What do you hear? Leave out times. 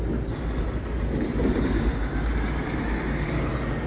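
Steady vehicle noise with a constant low rumble and no clear single event.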